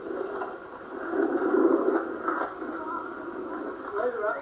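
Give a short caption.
Skateboard wheels rolling on asphalt with repeated sharp clacks of the board, played back from a VHS tape through a TV speaker so it sounds thin and boxy. Indistinct voices are mixed in.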